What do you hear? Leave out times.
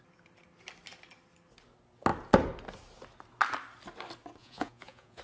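Hands handling a chef knife, its sheath and a cardboard presentation box on a wooden cutting board.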